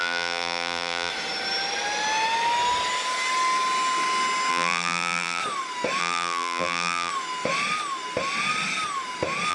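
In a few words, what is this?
vacuum cleaner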